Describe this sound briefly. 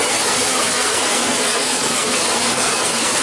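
A creek's small cascade of water running over rocks.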